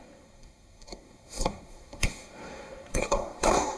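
Knife scoring a short line across a wooden stile against a combination square: soft scratches about one and a half seconds in and, louder, near the end, with a few light clicks of the metal square and knife on the wood between them.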